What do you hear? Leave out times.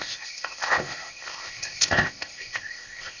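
Steady high-pitched insect chorus.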